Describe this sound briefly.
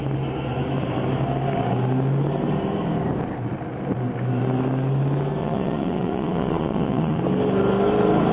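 1969 Plymouth Road Runner's 440 V8 heard from inside the cabin on a drive.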